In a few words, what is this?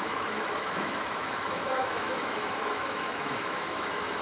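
hair dryer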